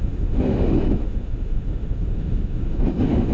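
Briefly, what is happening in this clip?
Wind rushing over the camera microphone in paragliding flight.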